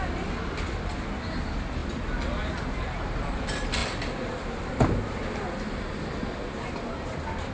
景美街, Wenshan District - Traditional markets